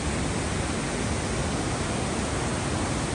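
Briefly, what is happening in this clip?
Whitewater cascade of a mountain creek pouring over boulders.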